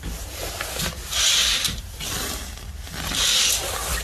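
Two short rasping swishes about two seconds apart: sheer curtain fabric being brushed and pushed aside.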